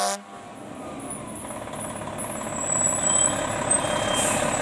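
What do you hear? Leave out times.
Fire engines driving past on an emergency response, their diesel engines running.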